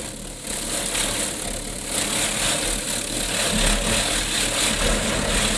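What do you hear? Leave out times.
Touchless car wash's high-pressure water jets hitting the car's body and windows, heard from inside the cabin as a loud hiss.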